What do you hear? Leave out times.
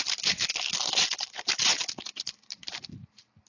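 Crinkling and rustling of plastic trading-card packaging as it is torn and handled.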